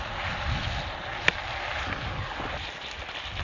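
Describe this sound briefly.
Wood campfire under a cast-iron Dutch oven: a steady sizzling hiss over a low rumble.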